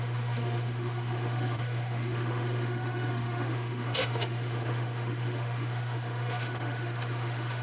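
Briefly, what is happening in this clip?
Steady low hum with faint clatter of tongs and vegetables against a stainless steel pot and bowl.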